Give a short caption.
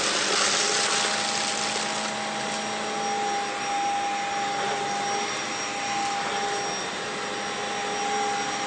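Vacuum cleaner running with a steady high whine as its floor head is pushed over carpet, with several stretches of louder crunchy, hissing rattle as it sucks up glitter and crumbly debris.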